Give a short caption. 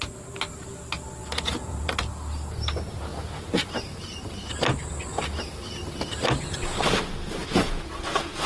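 Many sharp knocks and taps of wood being worked, coming in irregular runs and cut off abruptly in places. A steady high insect drone runs behind them for stretches.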